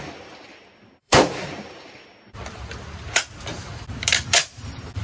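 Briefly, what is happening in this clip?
M1A rifle being handled and loaded: about a dozen sharp metallic clacks and knocks, spread unevenly, as the box magazine is worked into the magazine well and the rifle is set down.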